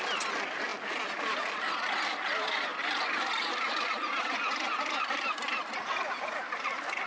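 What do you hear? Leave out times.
A packed northern gannet breeding colony calling: a dense din of many birds' calls overlapping without a break.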